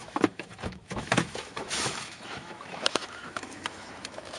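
Camera handling noise: rustling and scattered sharp knocks as a handheld camera is carried on foot and brushes against cloth.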